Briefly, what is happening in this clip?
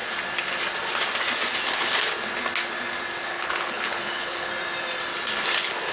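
Small plastic packet of grated cheese being squeezed and shaken, giving faint crinkling and rustling with scattered light ticks.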